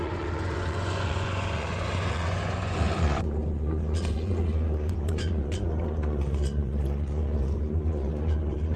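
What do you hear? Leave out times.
A steady low engine rumble with wind and water hiss.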